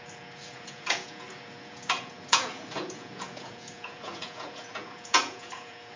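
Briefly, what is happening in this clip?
Scattered sharp clicks and snaps of old automotive wiring harness being pulled, handled and cut in a truck's engine bay.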